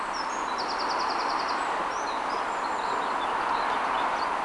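Steady gentle rush of flowing river water, with small birds chirping and a short rapid trill about a second in.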